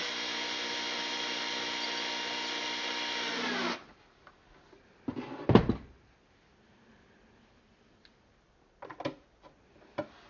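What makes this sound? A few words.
cordless drill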